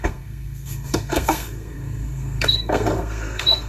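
A few faint, scattered clicks and light handling sounds as paper is set under a sewing machine's presser foot, over a faint steady low hum.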